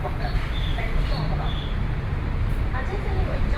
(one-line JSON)
{"title": "Xinsheng N. Rd., Taipei City - walking on the road", "date": "2014-04-03 11:44:00", "description": "walking on the road, Environmental sounds, Traffic Sound, Birds", "latitude": "25.06", "longitude": "121.53", "altitude": "7", "timezone": "Asia/Taipei"}